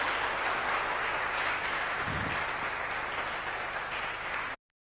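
Audience applauding in a lecture hall at the close of a talk; the applause cuts off suddenly near the end.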